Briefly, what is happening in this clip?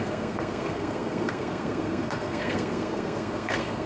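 A plastic spatula stirring and scraping ground-meat tomato sauce in a non-stick frying pan, with several sharp clicks where it knocks against the pan, over a steady background noise.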